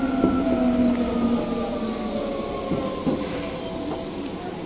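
Electric commuter train slowing into a station, heard from inside the car. The traction motor whine falls steadily in pitch under braking over the rumble of the wheels on the rails.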